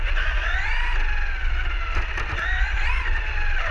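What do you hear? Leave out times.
Traxxas E-Revo RC truck's electric motor and drivetrain whining, the pitch rising and falling as the throttle and speed change, over a steady low rumble.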